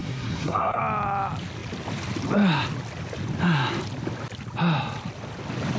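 A man grunting with effort three times, each a short grunt falling in pitch, as he strains against a heavy fish on a bent rod, over a steady wash of wind and water against the kayak. About half a second in comes a higher, wavering sound.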